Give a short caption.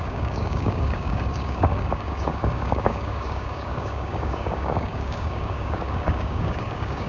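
Wind rushing over the microphone of a moving motorbike, with the ride's low road and engine rumble underneath. Several louder gusts swell up along the way.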